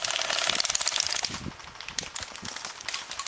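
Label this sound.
airsoft gun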